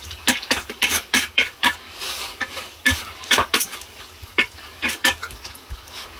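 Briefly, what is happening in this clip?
Wooden spoon stirring and scraping in a stainless steel saucepan of vegetable sauce, giving irregular clicks and soft knocks.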